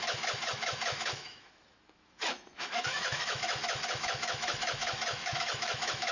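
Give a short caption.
Gilera DNA 125's single-cylinder four-stroke engine idling with a steady pulsing beat.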